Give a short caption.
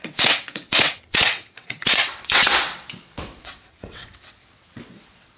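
Nail gun firing 1.5-inch nails into a pine cross brace to tack it to a sawhorse leg.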